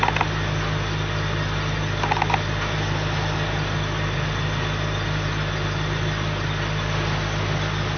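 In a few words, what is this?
wax candle shell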